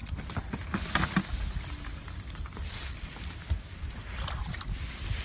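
Hands groping in shallow muddy water among grass, making irregular small splashes, squelches and rustles, with a louder splash about a second in.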